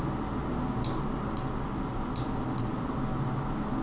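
Computer mouse clicking: about six short, sharp clicks at irregular intervals, over a faint low hum.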